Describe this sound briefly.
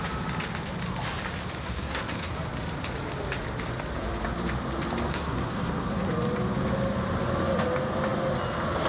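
A large fire crackling and popping as a sawmill's wooden buildings and timber burn, many sharp cracks over a steady noise.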